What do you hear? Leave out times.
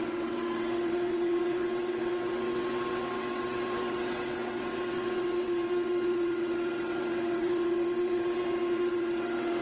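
Table-mounted router switched on.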